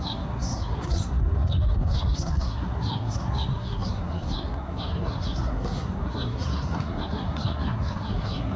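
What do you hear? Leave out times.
A flock of small birds chirping steadily, with many short, quick chirps overlapping.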